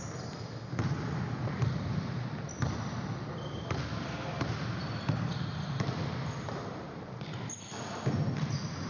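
Basketball game on a hardwood court: the ball bouncing and players' feet thudding at about one knock a second, with many short, high squeaks from sneakers on the wooden floor.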